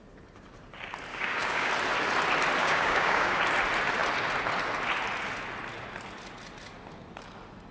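Audience applauding, starting about a second in, swelling, then fading away over the last few seconds.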